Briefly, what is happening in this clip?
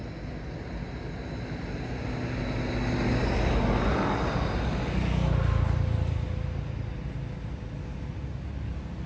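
Road traffic: motor vehicles passing.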